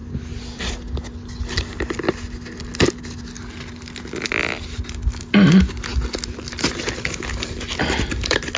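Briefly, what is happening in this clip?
Hands tearing open and crinkling the packaging of a small mailed package, in irregular rips and rustles with scattered sharp crackles.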